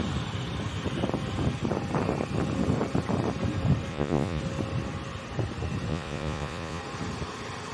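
A motorcycle passing close by on the road and fading away, with irregular wind gusts buffeting the microphone.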